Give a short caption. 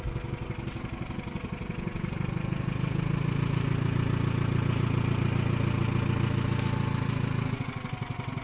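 Engine of an old Datsun forklift running while it moves a battery pack on a wheeled cart.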